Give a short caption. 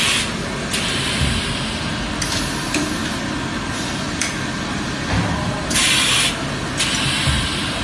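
Automatic high-frequency PVC welding machine running.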